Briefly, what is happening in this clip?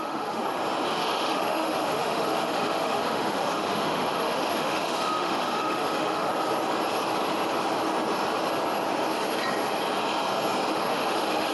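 Airliner engine noise, a loud, even roar.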